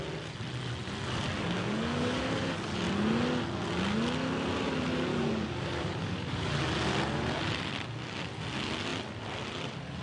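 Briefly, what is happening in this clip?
Several full-size demolition derby cars' engines revving hard, their pitch rising and falling again and again, over a steady din of engines and tyres. Short knocks and crunches of metal hitting metal come throughout as the cars collide.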